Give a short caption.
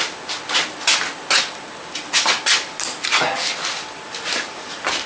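Irregular light clicks and rustles of hands handling small metal parts: the nut and washer just taken off the motorcycle's front shock absorber.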